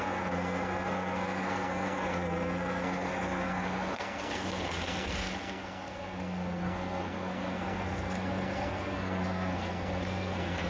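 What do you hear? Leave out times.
Tigercat H822C tracked harvester's diesel engine running steadily under hydraulic load while its Log Max 7000XT head swings down and grips a white pine log. A few sharp knocks and cracks sound at intervals.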